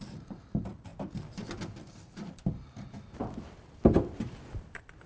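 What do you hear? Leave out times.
Irregular rubbing, scraping and knocking of a level and pencil against a foam tile backer board while screw lines are marked.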